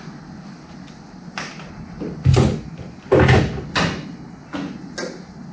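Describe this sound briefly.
Scattered clicks and knocks of a hand tool working a fuel-line fitting in a car's engine bay, metal on metal.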